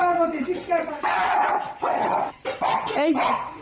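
Pet dogs barking in short bursts.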